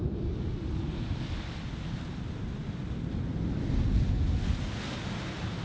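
Wind buffeting the microphone high on a sailing ship's mast: a heavy, gusting low rumble, with a rushing hiss of wind and sea that swells twice.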